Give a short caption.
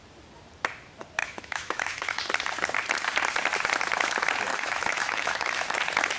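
Crowd applauding.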